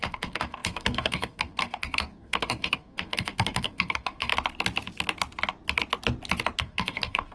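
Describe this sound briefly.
Typing on a Rama Koyu custom mechanical keyboard with Krytox-lubed, filmed Mauve linear switches and SA-profile keycaps: a fast, steady run of keystroke clacks with a few brief pauses.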